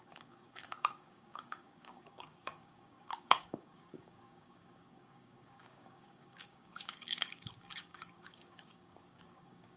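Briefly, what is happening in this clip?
A Boston terrier crunching ice cubes in its teeth.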